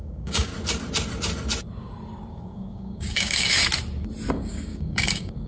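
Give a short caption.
Short runs of quick clicks and taps from kitchen utensils: metal tongs handling lobster meat, and a chef's knife cutting a lemon on a wooden cutting board.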